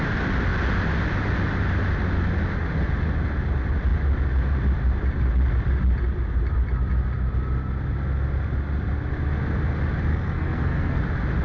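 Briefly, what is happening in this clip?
Loud onboard sound of an open-cockpit race car at speed on track: engine noise mixed with rushing wind, steady with slight rises and falls as it goes through corners.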